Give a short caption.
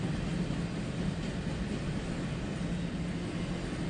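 CSX intermodal freight train passing, its well cars' wheels running steadily over the rails, heard from inside a car.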